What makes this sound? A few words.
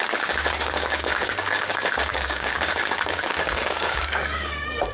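cocktail shaker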